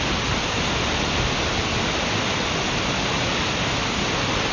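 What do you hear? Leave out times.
Tall waterfall pouring down a cliff onto rocks and a rocky river.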